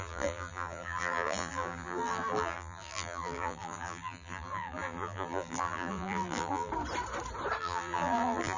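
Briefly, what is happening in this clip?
Chickens clucking, with several sharp knocks of a blade chopping into green coconuts.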